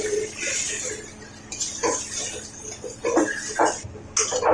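A spoon stirring marinated chicken into masala in an iron kadai. A soft hiss fades over the first second, then the spoon knocks and scrapes against the pan in scattered clicks.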